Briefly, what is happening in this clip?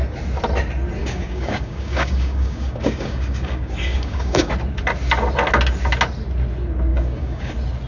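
Irregular metallic clicks and knocks of hand tools working on a car's front suspension arm during a bush replacement, over a steady low rumble.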